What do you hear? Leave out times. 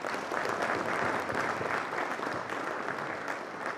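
Audience applauding in a hall.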